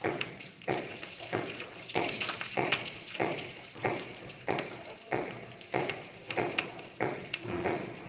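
Hot oil sizzling in a small aluminium tempering pan with mustard seeds, curry leaves and green chillies, the seeds crackling, while a steel spoon stirs and scrapes the pan in regular strokes a little under two a second.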